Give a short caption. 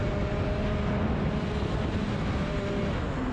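Rotax Max 125 cc two-stroke kart engine at racing speed, heard onboard.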